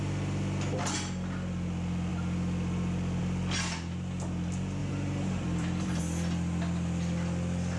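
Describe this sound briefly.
Diesel engine of a 1998 Komatsu PC15 mini excavator running steadily, its note changing now and then, with about five sharp metallic clanks.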